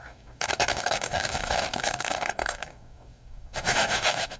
Dog Food Fill
Filling Dog Food
Food, Dog